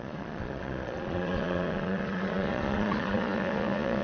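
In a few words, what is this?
engine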